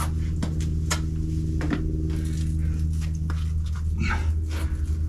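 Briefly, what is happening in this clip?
A climber catching his breath after falling off a boulder problem, with a few light taps and scuffs, over a steady low hum.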